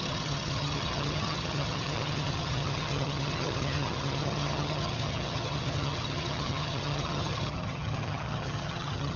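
Bowers Fly Baby biplane's 85 hp Continental four-cylinder engine running on the ground with the propeller turning, a steady low drone with a hiss over it.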